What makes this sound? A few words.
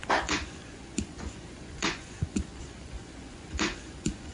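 computer click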